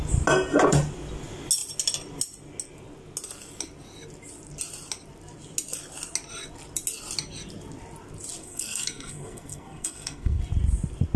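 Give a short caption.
Metal chopsticks clinking and scraping against a bowl while noodles are stirred in broth to mix in the seasoning. The light clinks are irregular.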